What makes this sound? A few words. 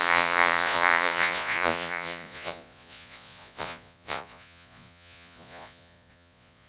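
audience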